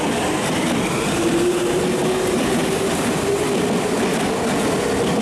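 Tokyu Toyoko Line electric commuter train running past the platform, with wheel and rail noise and a humming tone that drifts in pitch.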